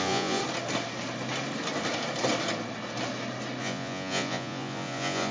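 Komatsu D475A bulldozer ripping rock under load: a steady diesel engine hum beneath a dense, irregular clatter of knocks from the tracks and breaking rock.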